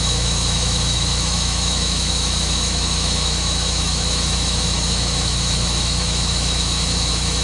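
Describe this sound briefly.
Tru-Cut sawmill running steadily: a constant engine hum under a steady high-pitched whine.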